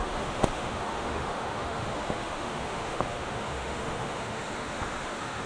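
Steady rushing of a mountain stream over rocks and small cascades, with a few footsteps on the stony trail.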